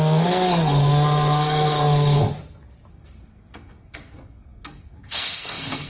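Tire changer's turntable motor running with a steady hum and hiss for about two and a half seconds, turning the beadlock wheel, then stopping abruptly. A few light clicks follow, then a sudden burst of air hiss near the end that fades away.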